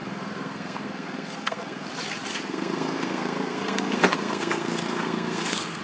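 A steady low engine hum, stronger from about two and a half seconds in until near the end, with a few faint clicks.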